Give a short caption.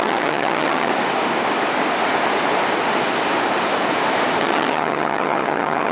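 Ocean surf washing onto a sandy beach: a steady, unbroken rush of breaking waves.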